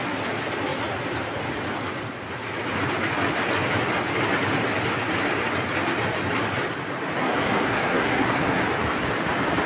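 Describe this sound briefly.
Heavy tropical downpour: a steady hiss of rain on the hut roof and the ground, with runoff pouring off the roof edge.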